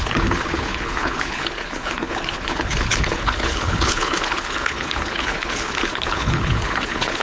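Mountain bike riding along a dirt bush track: tyre noise with many irregular clicks and rattles, and wind rumbling on the microphone.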